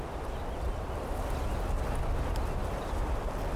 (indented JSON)
{
  "title": "IJkbasis Loenermark - Low Pressure at IJkbasis",
  "date": "2021-02-05 13:44:00",
  "description": "Simultaneous geophone and M-S recording on a windy day. The IJkbasis was built in the 1950's\nas a triangulation point. The location was chosen because of the stability of the ground. WLD 2021",
  "latitude": "52.08",
  "longitude": "6.00",
  "altitude": "40",
  "timezone": "Europe/Amsterdam"
}